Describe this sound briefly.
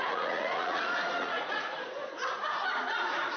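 Audience laughing, many voices overlapping, with some voices mixed in.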